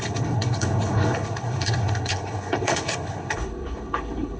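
Wooden loom side frames being handled: scattered small clicks, taps and rustling, with one sharp knock a little under three seconds in.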